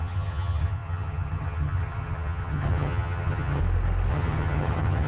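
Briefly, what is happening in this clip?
Massey Ferguson 50E backhoe's Perkins diesel engine running, its note stepping up and down several times.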